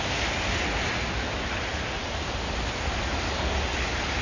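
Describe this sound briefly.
Steady city street noise on a snowy avenue.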